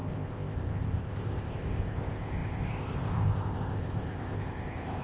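Street traffic noise: a steady rumble of cars, with a low engine hum that swells about two and a half seconds in.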